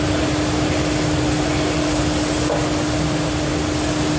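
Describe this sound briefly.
40-horsepower DC motor running steadily on its test run after repair: a constant hum with one fixed tone over an even rush of noise.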